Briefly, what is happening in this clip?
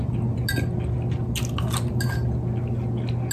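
Metal fork clinking and scraping against a plate while eating, with chewing. The clinks are short and come at irregular intervals.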